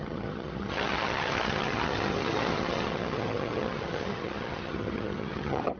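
Chevrolet Colorado ZR2 Bison pickup rolling along a sandy dirt road, heard from inside the cab. Steady tyre and wind rush sits over a low engine drone, and it grows louder about half a second in. A short click comes near the end.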